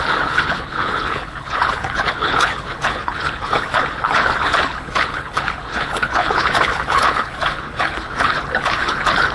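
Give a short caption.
Small sea waves lapping and gurgling against shoreline rocks, rising and falling unevenly, with a few sharp clicks.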